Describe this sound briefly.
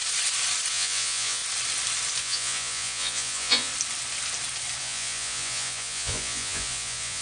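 Pumpkin pancake batter sizzling as it fries in plenty of hot oil in a frying pan.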